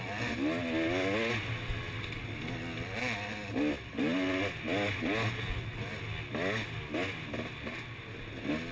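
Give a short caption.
Dirt bike engine revving up and down over and over as the throttle is opened and closed, its pitch rising and falling in short surges. A few sharp knocks stand out along the way.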